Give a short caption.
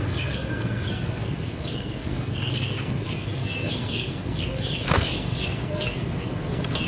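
Sooty-headed bulbuls (kutilang) calling: a busy run of short, quick, falling chirps, over a steady low rumble with a few sharp clicks.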